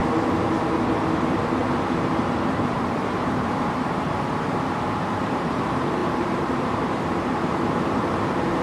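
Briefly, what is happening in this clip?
Inside a rubber-tyred Montréal Métro Azur train running through a tunnel: a steady rumble and hiss from the car.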